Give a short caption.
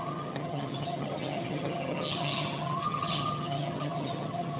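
Birds calling.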